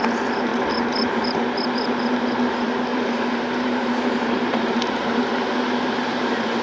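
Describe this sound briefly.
Segway Ninebot Max G2 electric scooter riding steadily along a paved path: a constant hum from the motor over the rush of tyres on the asphalt.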